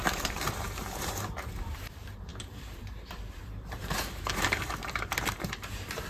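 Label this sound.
handling noise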